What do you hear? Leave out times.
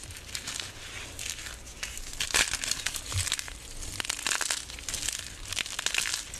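Blocks of gym chalk crushed and crumbled between bare hands: a continuous dry crunching and crackling made of many crisp little snaps, swelling into denser bursts with each squeeze.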